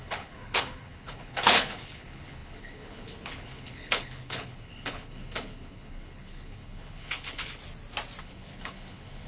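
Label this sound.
copier parts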